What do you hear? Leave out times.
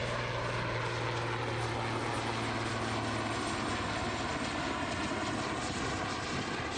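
Twin-turbine Super Puma helicopter flying past.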